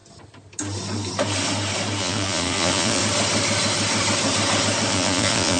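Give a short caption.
Small electric motor turning a cricket bat in a binding jig as twine is wound onto the handle, running with a steady hum.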